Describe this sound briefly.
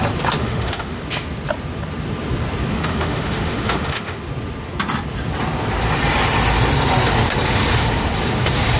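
Handling noise with scattered clicks.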